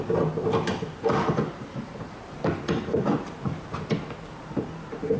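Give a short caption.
Irregular metallic clicks and knocks of a wiper-arm puller being fitted and worked on a windshield wiper arm.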